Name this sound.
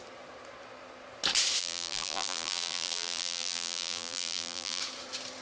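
bow shot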